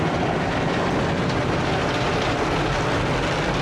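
Automatic car wash running over a car, heard from inside the cabin: rotating brushes and water spray on the glass and body make a steady, loud rumbling wash noise.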